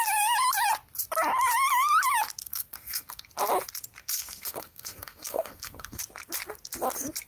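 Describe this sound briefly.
Newborn Shar-pei puppy nursing at its mother's teat: quick wet suckling clicks and smacks.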